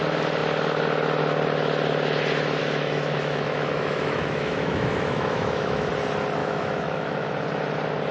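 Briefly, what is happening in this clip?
ACA P-50 electromechanical warning siren winding down after its alert signal: its wail slides slowly lower and gets gradually quieter, breaking up into a whirring rumble as the rotor coasts down.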